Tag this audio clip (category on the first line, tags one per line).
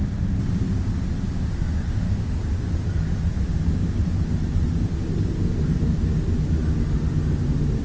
Soundscapes > Nature
field-recording
natural-soundscape
modified-soundscape
weather-data
data-to-sound
phenological-recording
Dendrophone
soundscape
nature
alice-holt-forest
raspberry-pi
sound-installation
artistic-intervention